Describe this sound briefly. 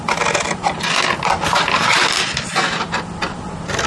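Scissors snipping through cardstock in short, sharp cuts, with the card being handled between cuts.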